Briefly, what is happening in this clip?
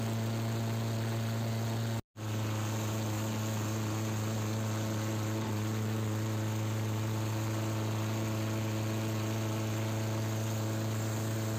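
Tractor diesel engine running hard at a steady speed under way, heard loud and close from on the tractor as one even drone.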